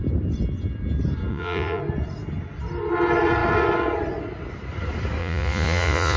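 Amtrak passenger train's air horn sounding a short blast and then a longer blast as it approaches a grade crossing. The horn is followed by the rising rush and rumble of the cab car and coaches passing close by on the rails.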